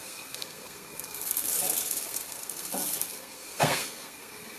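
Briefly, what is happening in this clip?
Katana blade drawn along a bare shin, shaving the leg hair with a few soft scraping hisses, a test of the freshly sharpened edge.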